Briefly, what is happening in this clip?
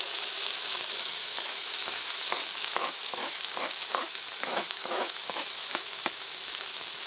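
Chopped tomatoes dropped into a hot frying pan with kofta patties and vegetables, starting a loud sizzle.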